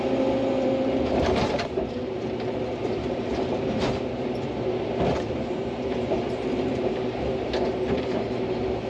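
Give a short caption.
Hydraulic excavator's diesel engine running steadily under load while the machine digs, with several sharp knocks as the bucket works at rock and clay.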